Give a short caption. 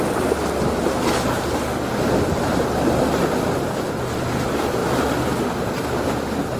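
Sea waves washing and wind buffeting the microphone, over a steady low drone of a boat engine.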